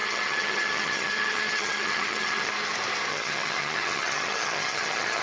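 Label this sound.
blender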